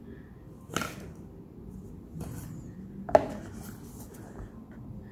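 Hands handling a precision screwdriver set and its cardboard box on a tabletop: two light, sharp knocks, one under a second in and a louder one about three seconds in, with soft rustling between.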